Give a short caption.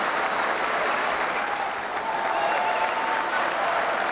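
Crowd in a large indoor handball arena: a steady noise of many voices.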